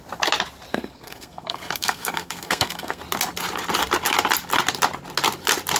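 Scissors snipping through a wide clear heat-shrink sleeve, with the thin plastic crinkling and crackling as it is handled, in a quick irregular run of sharp clicks.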